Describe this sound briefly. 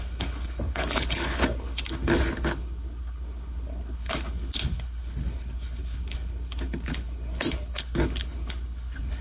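Pliers and other metal hand tools clinking while the pliers are fitted to the spring hose clamp on the upper radiator hose at the thermostat housing: scattered light rattles and rustles.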